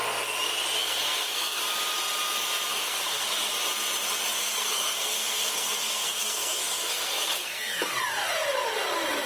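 Hitachi compound miter saw starting abruptly and running steadily while its blade cuts a miter through a poplar frame board. Near the end the trigger is released and the whine falls steadily in pitch as the blade spins down.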